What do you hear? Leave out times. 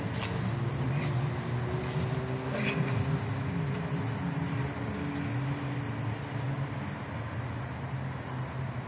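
Street traffic: a steady rush of cars going by on a city road.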